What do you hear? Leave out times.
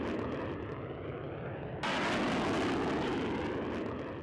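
F-15 fighter jet engines passing low overhead.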